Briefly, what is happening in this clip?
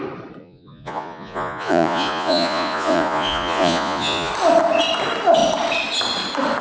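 Table tennis rally: the ball pinging off the paddles and bouncing on the table.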